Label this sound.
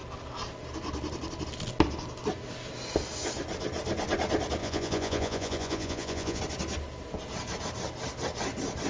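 coloured pencil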